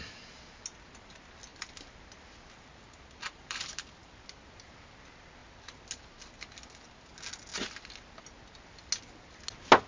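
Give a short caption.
Pliers working broken glass shards out of the rubber channel of a metal aero-screen frame: sparse small clinks and scrapes of glass and metal.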